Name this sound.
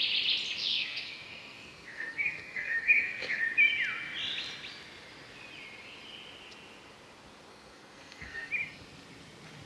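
bird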